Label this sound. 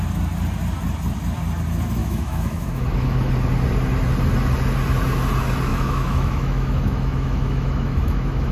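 car engine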